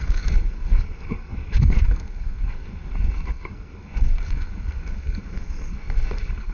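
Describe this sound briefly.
Downhill mountain bike riding down a rough dirt trail: a continuous rattle and rumble from the knobby tyres, chain and suspension, with frequent short knocks over bumps.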